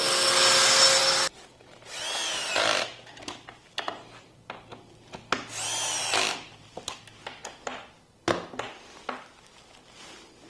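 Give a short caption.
Festool Domino DF 500 joiner running with its dust-extraction hose attached while cutting mortises.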